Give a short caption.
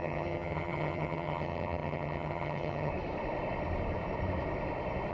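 Radio-controlled model trucks running, their sound modules giving out a simulated truck diesel engine, over the chatter of a crowded exhibition hall.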